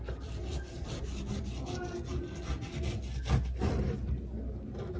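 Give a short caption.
Knife sawing through the crumbly baked topping and shortcrust of an apple pie and scraping on a wooden cutting board, in a run of quick rasping strokes.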